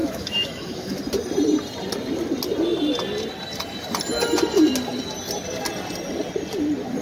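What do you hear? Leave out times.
A flock of domestic pigeons cooing over and over while they feed on grain, with many small clicks of beaks pecking.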